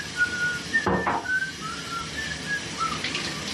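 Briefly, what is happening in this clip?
A woman whistling a tune in a string of short single notes over the steady hiss of running shower water.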